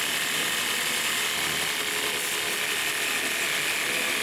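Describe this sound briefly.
Worx Hydroshot cordless pressure washer running steadily: its pump motor whirs, with a pitch that wavers a little, under the hiss of the water jet spraying the engine bay.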